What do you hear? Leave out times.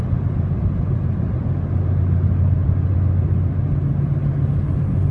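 Engines of the lake freighter Manitoulin running as the ship passes close by: a steady low drone with a deep, even hum.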